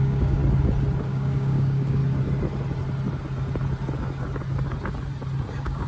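Side-by-side utility vehicle's engine running with a steady low drone as it drives over rough dirt, with rumble and rattle from the ride. The drone eases about five and a half seconds in.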